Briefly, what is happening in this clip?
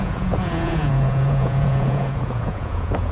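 Honda Civic 1.6's four-cylinder engine through a Varex valved aftermarket exhaust, heard from inside the cabin under hard acceleration.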